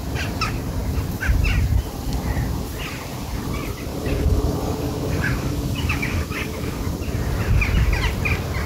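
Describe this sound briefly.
A flock of crows calling.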